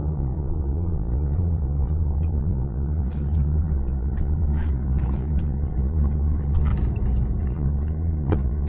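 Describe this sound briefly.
Car driving along a road: steady low engine and tyre rumble, with scattered light clicks and rattles.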